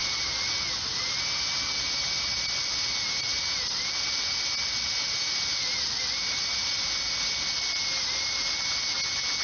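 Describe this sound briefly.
Cordless driver drill spinning a Kanzawa K-150 adjustable circle cutter through a 3.5 mm polypropylene sheet: a steady, high motor whine with the cutter scraping the plastic.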